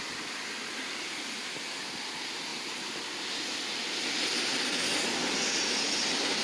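Lockheed P-3 AEW&C Orion's four Allison T56 turboprops at takeoff power as it climbs out, a steady rushing roar that swells about halfway through and eases near the end.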